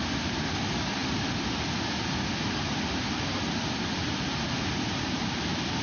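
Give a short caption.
Steady loud rush of a muddy landslide-fed flash flood, a torrent of brown water and debris surging down a valley.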